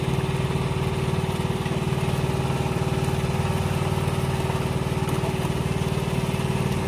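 A small engine running steadily, with a constant low hum and a fast, even pulse.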